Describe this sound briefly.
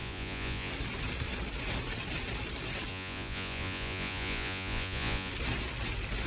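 Heavy monsoon rain pelting the windshield and body of a vehicle, heard from inside the cabin as a dense, steady hiss with scattered drop impacts, over the vehicle's engine running as it drives.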